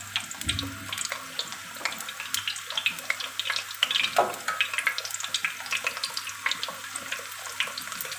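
Tempura-battered zucchini slices frying in hot oil in a pan: a faint, steady sizzle with many small scattered crackles and pops.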